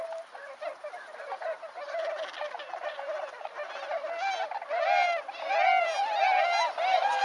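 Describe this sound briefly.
A flock of whooper swans honking.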